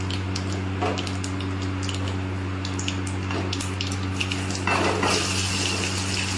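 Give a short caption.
Hot oil sizzling in a kadhai on a gas stove, under a steady low hum.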